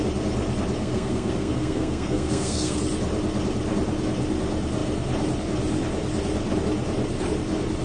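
A steady low mechanical hum and rumble, with a brief hiss about two and a half seconds in.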